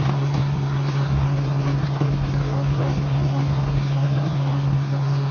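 Water trickling and splashing in a fish tank, steady throughout, over a steady low hum.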